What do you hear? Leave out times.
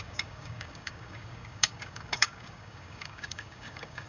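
Metal hand tools clinking and clicking as a socket wrench turns the mounting bolts of a replacement alternator. The clicks come in short, irregular runs.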